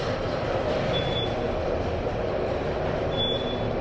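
Elevator car running, a steady rumble and hum, with two short high beeps, one about a second in and one near the end.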